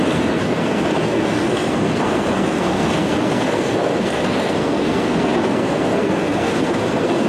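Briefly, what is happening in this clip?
A freight train of empty Norfolk Southern coal hopper cars rolling past, its steel wheels on the rails making a loud, steady noise.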